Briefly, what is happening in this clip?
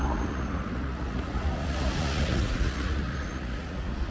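City street traffic: a steady rumble of passing cars.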